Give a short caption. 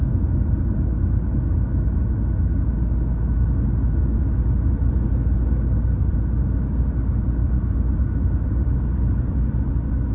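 Steady low rumble of a car driving at road speed, heard from inside the cabin: tyre and engine noise with a faint steady hum above it.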